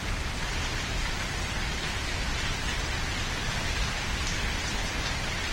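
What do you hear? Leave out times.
Steady rain falling: an even hiss throughout.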